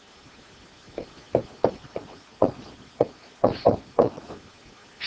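A series of about ten sharp, irregular taps and knocks on a hard surface, bunched closest together in the middle, followed near the end by a brief scratchy swish.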